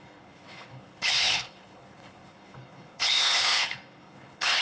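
A small cordless electric screwdriver whirs in three short bursts as it drives a shock-mounting screw into a plastic RC truck chassis. The middle burst is the longest.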